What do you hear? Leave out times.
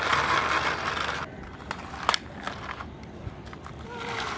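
Plastic wheels of a toy police jeep rolling and rattling over a rough concrete wall top as it is pushed by hand. The rattle comes in several spells that stop and start.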